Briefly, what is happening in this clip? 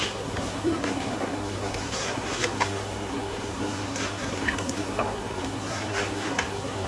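Chef's knife slicing raw lamb tenderloin on a plastic cutting board, with irregular light taps as the blade meets the board, over a steady low hum.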